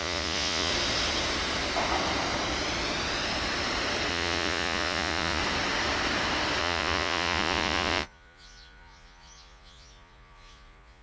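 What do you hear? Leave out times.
Loud, steady rushing noise of a passing vehicle.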